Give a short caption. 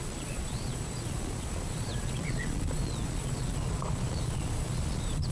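Several small birds chirping in short, scattered calls over a steady low rumble of wind on the microphone.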